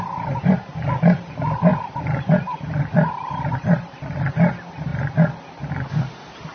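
Male leopard giving its sawing call, the territorial call of the species: a rhythmic series of rasping grunts, about one and a half a second, which stops about six seconds in.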